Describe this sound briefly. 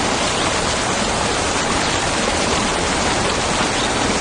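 Waterfall rushing steadily as water pours over rock ledges into a stream, with a few faint short high chirps.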